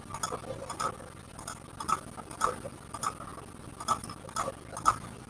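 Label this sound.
calculator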